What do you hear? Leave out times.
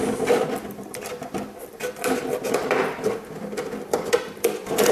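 Small curved scissors snipping into a clear polycarbonate RC car body shell: runs of short, crisp snips and crackles of the stiff plastic with brief pauses between them.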